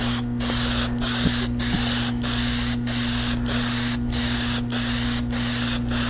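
Aerosol can of Rust-Oleum metallic semi-transparent purple spray paint hissing in about ten short passes of half a second or so, with brief breaks between, as a light coat goes on.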